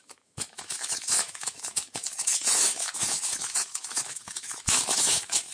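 A foil trading card booster pack wrapper being crinkled and pulled open by hand: dense, crackly rustling that starts about half a second in.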